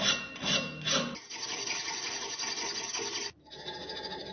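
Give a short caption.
A steel hand file rasping across a steel wrench clamped in a vise, in runs of quick back-and-forth strokes alternating with longer steady scraping strokes. The sound breaks off abruptly several times.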